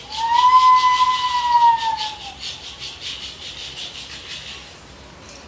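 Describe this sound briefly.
Three long whistle-like notes, each swelling and bending gently in pitch.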